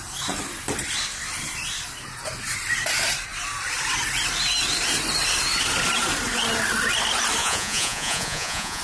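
Electric 1:10-scale RC rally car running the course: a thin, high motor whine that rises and falls over a steady hiss of tyres on the court surface. A lighter click comes about half a second in, and a sharp knock, the loudest sound, a little before three seconds in.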